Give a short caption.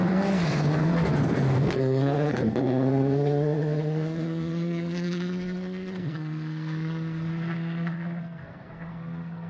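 Rally cars at full throttle, one after another: engines revving hard and changing up through the gears as they pass, with a few sharp pops.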